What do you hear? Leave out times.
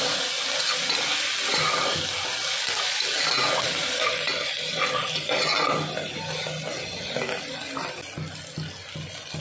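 Sliced onions frying in oil in a metal pressure cooker, salted and browning, stirred and scraped with a metal spatula.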